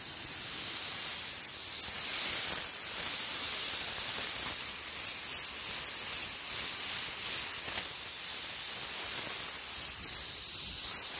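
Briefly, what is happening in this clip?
Suction-feed air spray gun hissing steadily as it sprays contact adhesive onto wood paneling.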